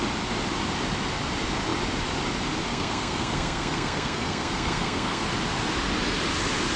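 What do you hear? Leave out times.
Steady rushing noise of a large waterfall, Tortum Waterfall's water pouring down its rock face.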